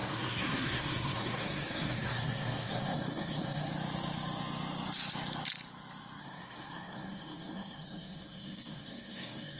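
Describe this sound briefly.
Outdoor ambience.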